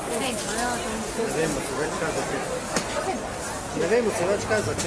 Maribor, Vodnikov Trg, market - market walk before noon
slow walk over crowded market, flood of plastic bags